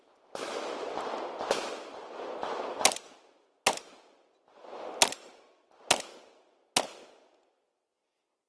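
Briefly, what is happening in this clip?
Shotgun firing in a 3-gun stage.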